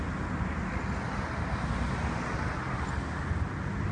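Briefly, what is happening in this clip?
Road traffic: several cars driving past with a steady mix of engine hum and tyre noise.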